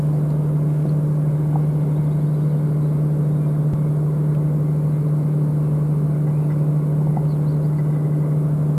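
Steady low hum holding one pitch over a faint hiss, unchanging throughout.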